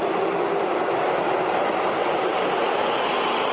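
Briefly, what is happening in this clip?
Keihan electric commuter train pulling out of the platform, its wheels running over the rails with a steady rumble. A faint motor whine rises slowly in pitch as it gathers speed.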